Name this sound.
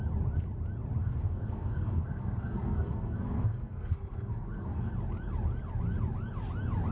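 siren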